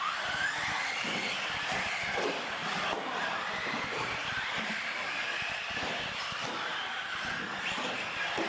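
Small radio-controlled race trucks' motors whining over the hiss of their tyres on the floor, the pitch rising and falling as the trucks speed up and slow down. A sharp knock a little under three seconds in.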